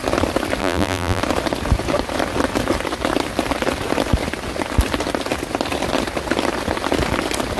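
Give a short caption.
Heavy rain falling steadily, a dense patter of drops.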